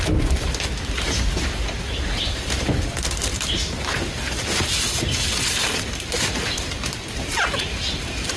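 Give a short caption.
Plastic tape and the soil-filled plastic air-layer bag crinkling and rustling as tape is wrapped around a branch by hand, with scattered small clicks.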